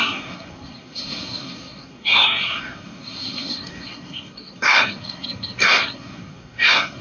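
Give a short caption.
A man breathing hard through his mouth while lifting: two long breaths early.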